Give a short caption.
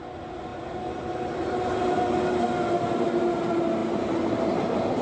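Freight train passing.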